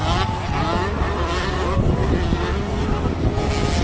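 Motocross motorcycle engines revving on a dirt track, several engine notes rising and falling over each other.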